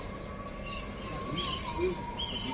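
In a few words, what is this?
birds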